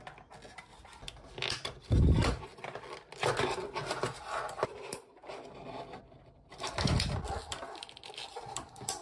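Small clicks, creaks and scrapes of thin plastic being pried and bent off the front frame of Viture Pro AR glasses by hand. Two dull thumps stand out, about one and a half seconds in and again about six and a half seconds in.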